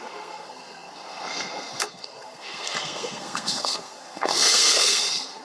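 Handling noise from a camera on a tripod being adjusted: a single sharp click about two seconds in, faint rustling, and a brief rush of noise lasting about a second near the end.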